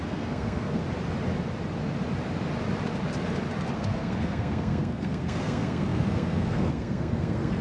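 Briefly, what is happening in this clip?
Ocean surf washing and breaking on a rock wall.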